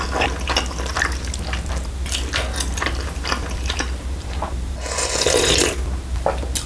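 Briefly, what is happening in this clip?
Close-miked eating of cold milmyeon noodles and dumplings: chewing and small mouth and utensil clicks.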